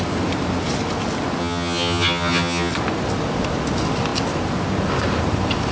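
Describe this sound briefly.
Gloved hands working at a front swivel housing: faint scattered rustles and light clicks.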